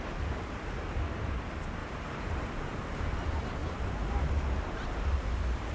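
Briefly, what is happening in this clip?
Sea surf washing onto a sandy beach, a steady hiss with no breaks.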